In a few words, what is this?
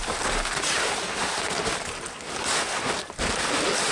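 sleeping pad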